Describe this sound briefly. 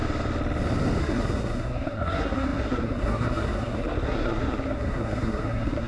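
2009 Kawasaki KLR650's single-cylinder four-stroke engine running steadily as the motorcycle rides along.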